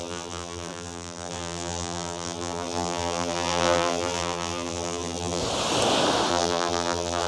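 Small waves breaking and washing up a sandy beach, the hiss of the surf swelling and fading with each wave, with wind rumbling on the microphone.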